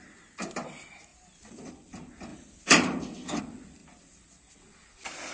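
Sheet-metal clanks and knocks from the Shakti Farm thresher's hinged chute panel as it is swung and handled, with the machine not running; the loudest bang comes a little past the middle. Near the end, the rustle of a plastic tarpaulin being spread out.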